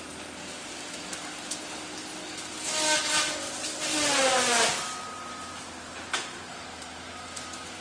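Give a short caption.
Cat 573C feller buncher running steadily.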